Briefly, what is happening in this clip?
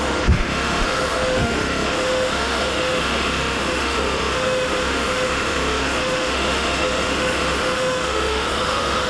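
Small portable gasoline generator engine running steadily under load, taking in hydrogen-oxygen (HHO) gas from the electrolysis cell it powers.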